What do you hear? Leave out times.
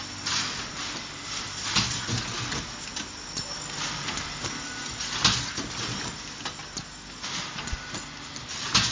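Automatic handle-welding and hole-punching machine for metal containers running in production.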